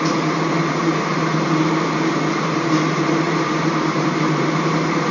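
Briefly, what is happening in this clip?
A steady machine hum, like a running fan, with a couple of faint clinks of a utensil against a frying pan as food is turned.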